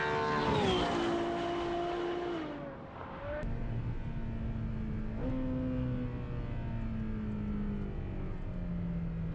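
A Ferrari passing at speed on a race track: its engine note drops sharply as it goes by about half a second in, holds, then fades. Then the Ferrari's engine is heard from inside the car, running steadily; its pitch jumps up about five seconds in and then slides slowly down as the car slows for a corner.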